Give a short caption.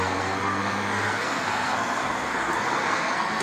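Road traffic noise.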